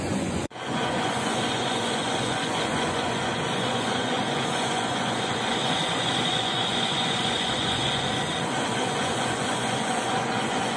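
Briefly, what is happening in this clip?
Metal lathe running steadily, its spindle turning a small steel valve part against a cutting tool with coolant flowing, a steady machine hum with whining tones.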